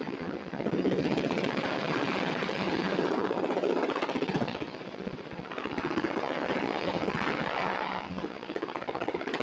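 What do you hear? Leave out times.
Helicopter hovering overhead with a slung load, its rotors and engine making a continuous loud thudding noise.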